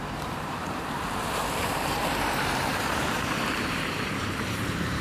Soundscapes > Urban
Audio of car passing by. Location is Tampere, Hervanta. Recorded in winter 2025. No snow, wet roads, not windy. Recorded with iPhone 13 mini, using in-built voice memo app.
car, vehicle